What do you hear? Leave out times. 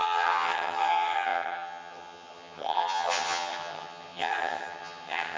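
Several men yelling loud, drawn-out shouts of encouragement at a lifter straining through a heavy barbell squat, the yells rising and falling in pitch and coming in waves.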